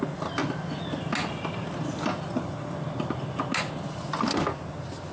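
Kitchen utensils knocking against a mixing bowl: a few sharp knocks and clicks, the loudest about four seconds in, over a low steady hum.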